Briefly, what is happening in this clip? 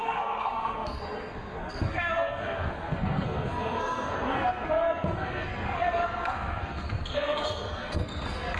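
Dodgeballs thudding on a wooden sports-hall floor, a few sharp hits standing out, among many players shouting and chattering in a large echoing hall.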